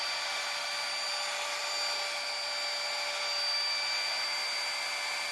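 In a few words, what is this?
trim router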